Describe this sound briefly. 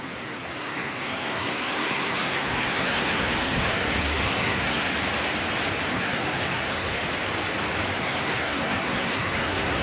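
Hattons Originals OO gauge Class 66 model locomotive running on its track.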